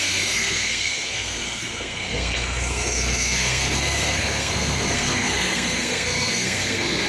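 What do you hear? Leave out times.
Walk-behind concrete saw running and cutting into the street pavement, a steady high whine over its engine.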